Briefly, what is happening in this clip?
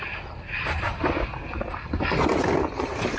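Gear being handled in a car's cargo area.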